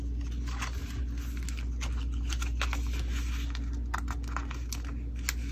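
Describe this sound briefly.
Stickers peeled off their backing sheets with metal tweezers and pressed into a paper journal: crinkly peeling and rustling in bursts, with a few light taps, over a low steady hum.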